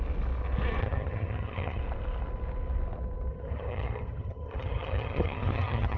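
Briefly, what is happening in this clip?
Electric motor and gearbox of a WPL C44KM RC Toyota FJ45 crawler whining steadily as it crawls over dirt and gravel.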